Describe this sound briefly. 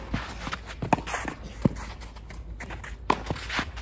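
Tennis rally: sharp pops of rackets striking the ball and the ball bouncing, with shoes scuffing and stepping on the court between shots.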